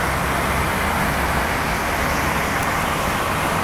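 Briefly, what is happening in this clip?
Heavy rain downpour hissing steadily, with low rumbling and cars passing on the wet street.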